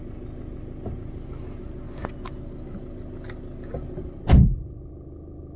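Skoda Rapid 1.5-litre diesel engine idling, a steady low hum heard inside the cabin, with a few light clicks and one loud thump about four and a half seconds in.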